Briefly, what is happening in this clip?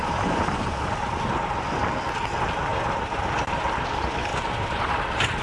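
Vintage John Deere tractor running steadily at a constant speed while towing a wagon, with a continuous low engine rumble, a steady whine, and the wagon clattering and rattling over rough ground.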